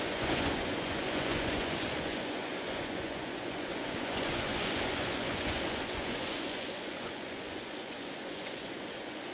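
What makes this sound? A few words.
rain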